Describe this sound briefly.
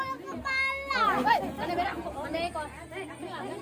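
Women and children talking over one another.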